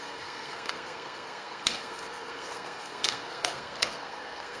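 The plastic screen bezel of a Dell Inspiron 14z laptop being pried off by hand. About six sharp plastic clicks at uneven intervals as its retaining tabs snap loose, the last three close together near the end.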